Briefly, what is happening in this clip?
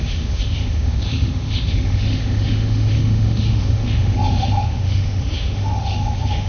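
Birds chirping: many short, high chirps throughout, with a few brief, steady mid-pitched call notes at intervals, over a low background rumble.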